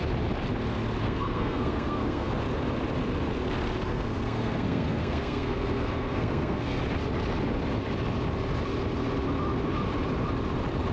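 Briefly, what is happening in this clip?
Racing go-kart under way at speed, its motor note holding steady and shifting up and down in pitch as it is driven round the corners of the lap.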